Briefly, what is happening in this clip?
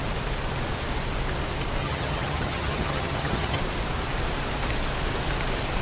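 Steady rain-like hiss with low steady tones underneath: the masking bed of a subliminal affirmation track.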